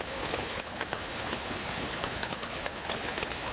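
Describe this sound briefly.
Heavy rain falling steadily: an even hiss with many sharp individual drop hits.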